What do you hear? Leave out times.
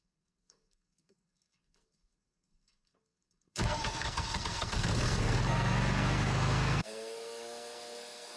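Generac EcoGen 15K standby generator engine starting on its auto-start contact. Faint ticking.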